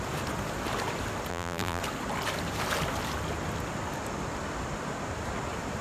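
Steady rush of a shallow stream flowing over rocks, with a few faint crackles about one and a half to two and a half seconds in.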